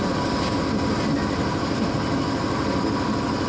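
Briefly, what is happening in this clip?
Steady background noise of an outdoor stage event heard through the sound system, with a faint steady hum.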